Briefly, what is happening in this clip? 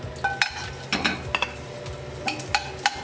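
Asparagus spears frying in butter in a stainless steel pan, a steady sizzle with scattered sharp clinks of metal tongs against the pan.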